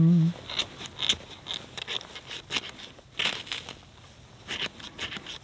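Ferro rod scraped hard with a striker, about ten short rasping strikes at irregular intervals, throwing sparks onto tinder that has not yet caught. A brief hummed voice comes just before the first strike.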